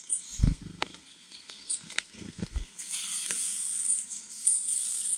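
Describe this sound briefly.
Niltava nestlings begging with many thin, very high chirps in quick succession. A few dull low thumps come in between.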